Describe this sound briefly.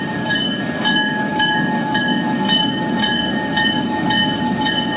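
Train in motion, its wheels clicking over the rail joints in a steady, regular rhythm, with a steady high whine over the running rumble.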